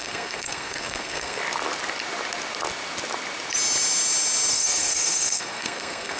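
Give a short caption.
Small clicks, taps and rustles of screws, plastic gimbal parts and wiring being handled while the gimbals of a FrSky Taranis Q X7 transmitter are swapped.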